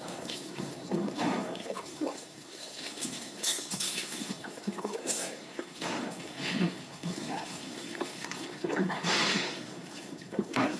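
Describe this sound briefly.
Water splashing and pouring in a plastic basin and an inflatable paddling pool, in irregular bursts.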